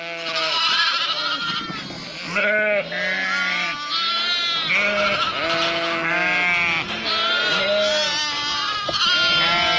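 A flock of Lleyn ewes and lambs bleating, with one call after another and many overlapping, some deep and some higher-pitched.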